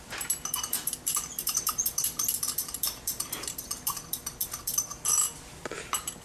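Glass stirring rod clinking quickly and repeatedly against the inside of a small glass beaker as a titration sample of oil in alcohol is stirred, each clink ringing briefly. A couple of duller knocks follow near the end.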